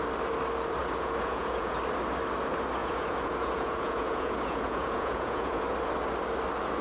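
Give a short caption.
Steady drone of an Airbus A319-100 heard from inside the aircraft: an even rush of noise with a constant mid-pitched hum and a low rumble, unchanging throughout.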